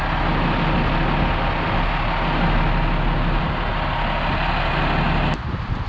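A heavy engine idling steadily, a loud even rumble with a low hum under it, that cuts off suddenly about five seconds in.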